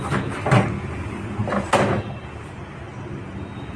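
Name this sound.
washing machine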